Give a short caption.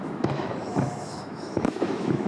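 Aerial firework shells bursting in a display.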